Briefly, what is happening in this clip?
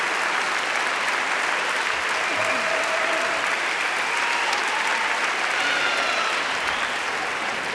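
Audience applauding steadily in an auditorium.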